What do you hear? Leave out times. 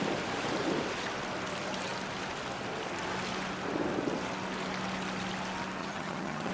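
Distant fireworks going off.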